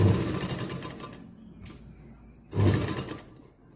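Domestic sewing machine stitching a seam through the fabric in two short runs. The first starts at the outset and trails off over about a second and a half; the second is a shorter burst about three seconds in.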